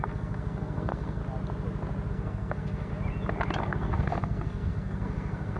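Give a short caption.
The aerial work platform's engine runs with a steady low hum.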